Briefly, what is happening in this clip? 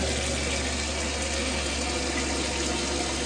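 Kitchen faucet running a steady stream of water into a stainless steel sink, filling it to test the new drain plumbing for leaks. A steady low hum sounds underneath.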